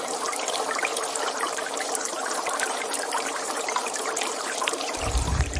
Stefan, a frog from Poland.
Sorry, he is actually a toad!
So, this is a recording of a toad in the pond. I recommend to watch the video, especially the second one, which will explain the bad quality of a second sound.
sound, frog, water, badquality, toads, croak, ambience, noise, frogs, field-recording, pond, toad, nature, ambient